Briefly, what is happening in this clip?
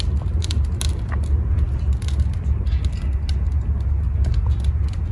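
Irregular small clicks and crackles over a steady low wind rumble on the microphone.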